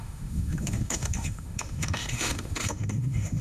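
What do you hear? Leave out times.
Fishing gear being handled in a small boat: a scatter of sharp clicks, knocks and rattles over a low, steady rumble, as the mesh net and its pole are worked.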